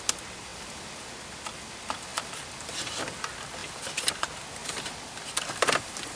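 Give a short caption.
Plastic dashboard trim clicking and rattling as the instrument cluster surround is pressed and snapped into place.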